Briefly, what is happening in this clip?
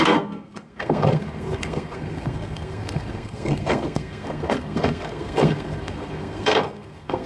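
A socket wrench loosening the oil drain bolt under a Lindy 125cc engine: irregular metal clicks, clinks and knocks from the tool on the bolt and the drain pan.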